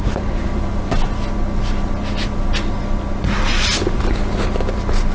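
Paperback books being handled: a few soft knocks as one is set down on a stack and another picked up, and a brief rustle of paper about three seconds in, over a steady low hum.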